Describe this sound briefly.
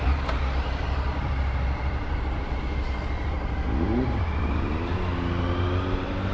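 Motorcycle engine running on the road, its pitch rising and falling with the throttle, over a heavy low rumble of wind noise.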